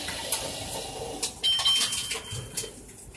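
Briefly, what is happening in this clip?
Reverse vending machine taking in an empty plastic bottle: a click and a short high beep.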